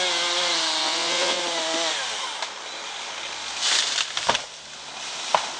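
Chainsaw running at high revs, then the throttle is let off about two seconds in and its note drops away. A brief rush of noise and two sharp knocks follow near the end.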